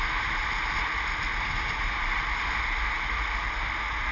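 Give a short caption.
Steady rushing noise of a downhill longboard ridden at speed: wind buffeting the camera microphone over the roll of urethane wheels on asphalt, with no change through the run.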